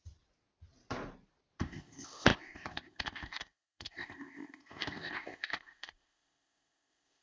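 Rustling and knocking close to a microphone in two dense bursts full of sharp clicks, each cutting off abruptly.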